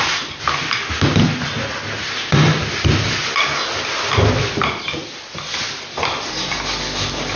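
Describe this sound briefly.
Wooden rolling pin rolling out bread dough on a wooden tabletop, with irregular knocks and taps as the pin and hands strike the table.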